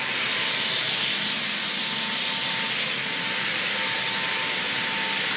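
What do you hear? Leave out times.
Steady dry-dock machinery noise: a constant whine over a hissing rush.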